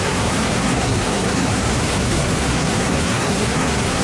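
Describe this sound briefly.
Waterfall pouring into a churning plunge pool: a steady, even rush of falling and tumbling water.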